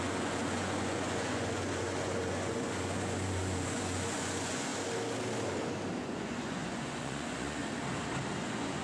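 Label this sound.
diesel train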